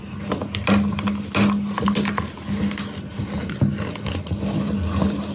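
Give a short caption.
Meat grinder crunching chocolate umbrella candies and their plastic hook handles: irregular sharp cracks and clicks, about half a dozen, over a low steady hum.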